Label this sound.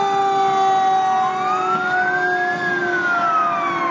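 siren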